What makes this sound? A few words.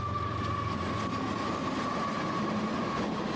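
freight train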